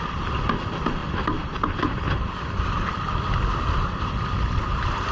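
Wind buffeting the microphone and water rushing past the hulls of a Hobie Cat catamaran under sail in choppy water. Between about a half and two seconds in there is a quick run of five sharp knocks.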